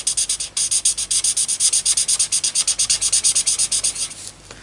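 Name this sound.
marker pen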